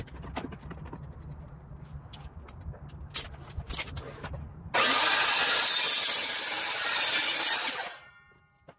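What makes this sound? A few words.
miter saw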